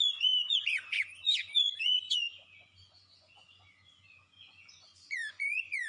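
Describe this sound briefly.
Oriental magpie-robin (kacer) singing: rapid, varied whistled phrases mixed with sharp chirps.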